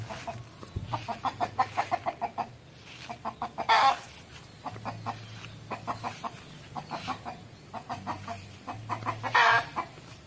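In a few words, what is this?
chicken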